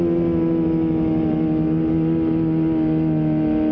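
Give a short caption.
Snowmobile engine running at a steady cruising speed.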